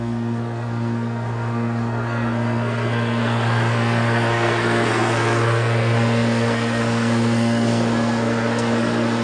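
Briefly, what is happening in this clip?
Spear & Jackson 40V cordless rotary lawnmower running with a steady electric motor hum while its blade cuts grass.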